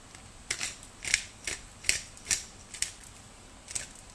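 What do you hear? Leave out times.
Squid and adobo sauce crackling in a hot steel wok.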